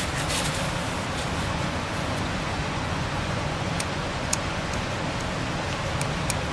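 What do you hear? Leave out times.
Steady low noise of a shop heater running.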